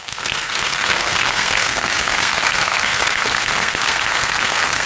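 Audience applauding, many people clapping at once. It starts suddenly near the beginning, swells within about a second to a dense, steady ovation and keeps going.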